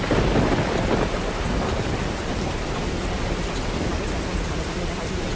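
Rain-and-thunderstorm ambience: steady rain noise with a louder rumble of thunder swelling in the first second or so.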